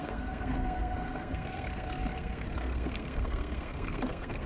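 Mountain bike riding along a dirt trail: a low steady rumble of tyre and ride noise with scattered clicks, and a thin steady whine that fades out about two and a half seconds in.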